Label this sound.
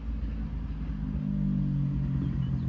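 car engine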